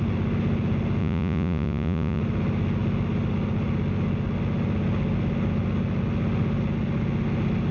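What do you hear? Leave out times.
De Havilland Canada DHC-2 Beaver's nine-cylinder Pratt & Whitney R-985 radial engine and propeller running at steady cruise power, heard from inside the cockpit as an even, low drone.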